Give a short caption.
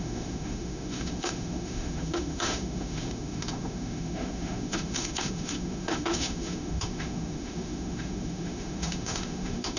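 Light clinks and taps of a metal spoon, in scattered clusters, as beaten egg is spooned onto raw bagel dough, over a low steady hum.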